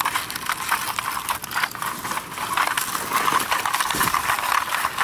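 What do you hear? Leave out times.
Small toy car pushed by hand over dry forest litter, its wheels and body crackling and crunching through leaves and twigs.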